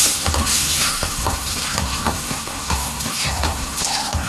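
Sauce-coated boiled macaroni sizzling as it is stir-fried in a pan, a black spatula stirring and scraping through it with frequent short scrapes and clicks.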